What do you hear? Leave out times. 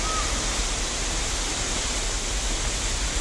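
Eden Falls, a tall waterfall, pouring with a steady rush of falling water.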